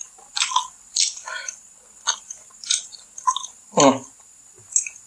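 Close-miked chewing of saucy Madurese chicken satay: wet mouth smacks and sharp clicks every half second or so, with one louder, short pitched sound about three and a half seconds in.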